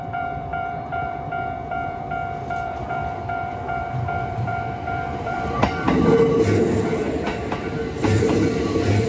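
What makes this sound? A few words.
train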